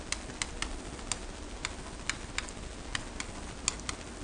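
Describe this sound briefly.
Stylus tip tapping and clicking on a pen tablet during handwriting.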